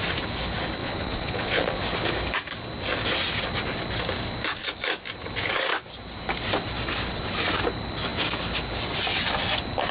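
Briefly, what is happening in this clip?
A cardboard box and its paper packaging being handled and unpacked: irregular rustling and crinkling with scattered small clicks, taps and scrapes.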